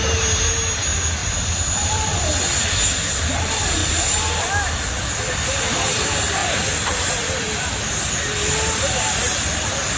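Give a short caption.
Crowd chatter over a steady, loud engine roar with a high-pitched whine, from cars staged at a drag strip's start line.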